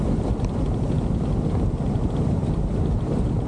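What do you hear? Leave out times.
Wind buffeting a camera mounted outside a Ford Ranger as it drives a dirt track, with the road noise of the tyres beneath.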